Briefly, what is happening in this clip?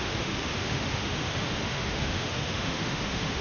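Steady, even rush of falling water from a waterfall, unchanging throughout.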